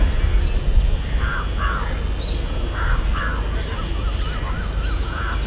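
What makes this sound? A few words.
crow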